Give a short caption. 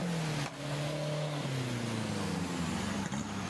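Off-road 4x4 engines revving hard, their pitch climbing and dropping again and again as the drivers work the throttle through deep water, over a steady rush of splashing river water.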